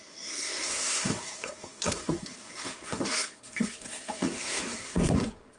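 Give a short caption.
Cardboard boxes being handled and shifted: scattered rustling, scraping and light knocks.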